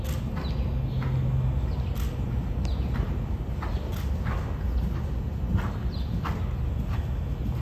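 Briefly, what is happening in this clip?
Horse cantering on soft arena footing.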